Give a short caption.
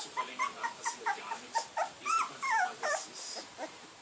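A 17-day-old Polish Lowland Sheepdog puppy whimpering in a string of short, high squeaks that rise and fall in pitch.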